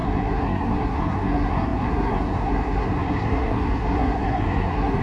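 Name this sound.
diesel locomotive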